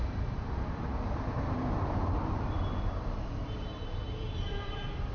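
Steady background rumble and hiss, swelling slightly in the middle, with a few faint high tones near the end.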